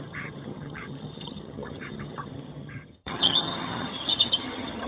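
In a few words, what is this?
duck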